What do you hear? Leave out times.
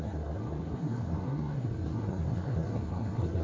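Steady low rumble of a car driving on the road, heard from inside the cabin: tyre and engine noise.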